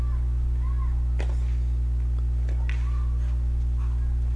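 Tennis ball struck with rackets in a baseline rally on a clay court, sharp hits roughly every second and a half, over a steady low electrical hum.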